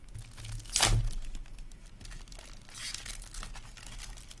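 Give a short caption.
Trading card packaging being torn open and handled: a small cardboard box of Upper Deck SP Game Used hockey cards opened and its foil-wrapped pack ripped and crinkled. Scattered rustles and clicks.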